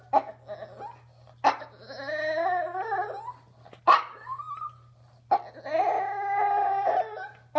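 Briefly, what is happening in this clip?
Chihuahua "talking": a series of about five drawn-out, howl-like calls that rise and fall in pitch, with a few short sharp clicks between them.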